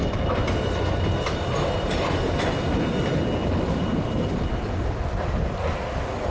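Hiroshima Electric Railway streetcar rolling along the track, with a steady rumble and irregular clicks and clacks from the wheels over rail joints and points. A faint high whine fades out about five seconds in.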